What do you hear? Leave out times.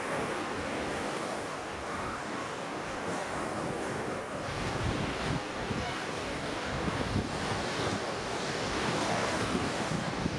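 Sea surf breaking and washing up the shore in a steady wash.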